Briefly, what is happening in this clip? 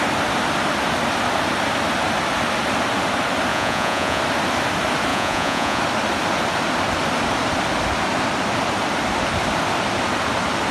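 A rocky river rushing over stones and small rapids: a steady, even roar of water that does not change.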